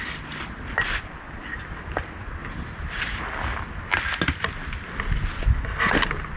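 Hatchet splitting kindling on a wooden chopping block. Two sharp chops come about a second in and near the middle, with lighter knocks of wood between them and a cluster of softer knocks near the end.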